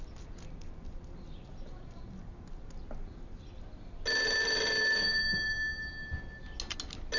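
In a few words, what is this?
telephone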